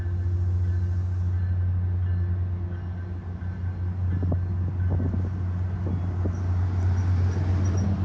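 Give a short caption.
MBTA F40PH-3C diesel-electric locomotive's EMD 16-cylinder two-stroke diesel working hard as it accelerates a commuter train out of the station.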